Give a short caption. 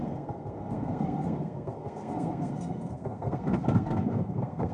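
00 gauge model train running on track.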